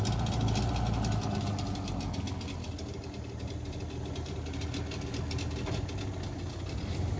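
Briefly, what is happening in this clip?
Suzuki tiller outboard motor running just after a cold-morning pull start, the throttle opened a little.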